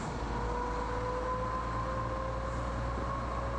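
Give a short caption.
MAN TGX 18.470 truck's straight-six diesel heard from inside the cab, pulling under acceleration with a tone that climbs in pitch.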